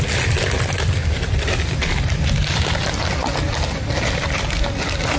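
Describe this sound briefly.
Thin plastic food bag crinkling as it is handled and opened, in many short, irregular crackles.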